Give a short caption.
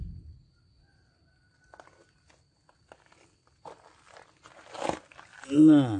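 Footsteps and scattered clicks and rustles of a handheld phone camera being carried through a garden.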